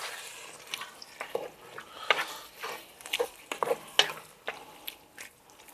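A wooden spoon stirring a thick, simmering mince and vegetable tomato sauce in a cast-iron Dutch oven. Irregular wet scrapes and knocks of the spoon against the pot sound over a faint steady hiss, and they ease off near the end.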